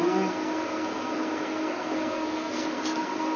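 Steady whir of the HP 8568A spectrum analyzer's cooling fans running, with a few constant pitched tones in it. A short hum of a voice comes right at the start, and a few faint clicks come about two and a half seconds in.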